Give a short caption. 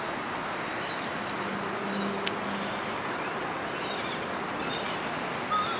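Steady outdoor city ambience: an even wash of distant traffic noise.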